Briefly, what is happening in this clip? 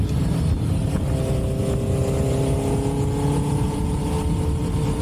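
Motorcycle engine running while riding, its pitch slowly rising and falling with the throttle, over steady wind and road rumble. The rider says this bike has a problem and is running short of power.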